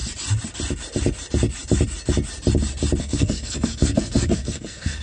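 180-grit sandpaper rubbed by hand over the lip of a cast alloy wheel in quick back-and-forth strokes, a steady scratchy rasp, as spots left by 100-grit sanding are smoothed out.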